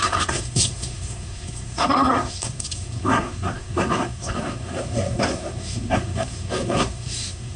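Pencil scratching on paper in many short, quick strokes, faint, as looping curls of hair are sketched in.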